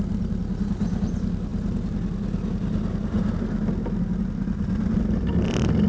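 ATV engine running steadily while riding a dirt trail, a low steady hum. Near the end it grows louder, with a higher whine added.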